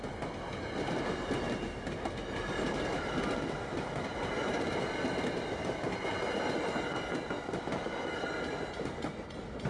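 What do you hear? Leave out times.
Diesel freight locomotives, a pair of GE C40-8s, sounding a multi-tone horn in long blasts.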